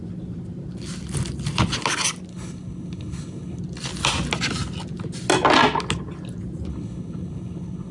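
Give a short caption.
Serrated knife sawing through a baked meatloaf in a few short bouts of scraping strokes, with sharp clicks where the blade knocks against the plate.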